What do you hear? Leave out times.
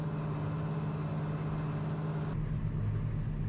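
Farm tractor engine running steadily under load.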